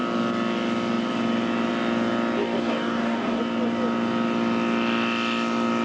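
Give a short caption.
Portable fire-pump engine running hard.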